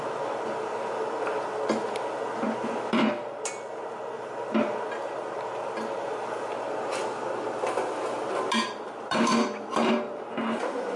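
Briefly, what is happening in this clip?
Stainless steel colander and pot clinking and knocking in a kitchen sink.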